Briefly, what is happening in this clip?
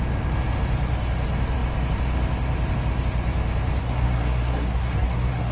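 Semi-truck's diesel engine running steadily under light throttle, with road noise, heard from inside the cab as a constant low drone.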